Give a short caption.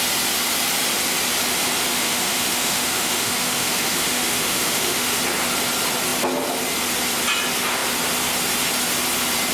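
SERRA Bavaria SL130i horizontal band sawmill running and cutting a log: a steady dense saw noise over a constant machine hum.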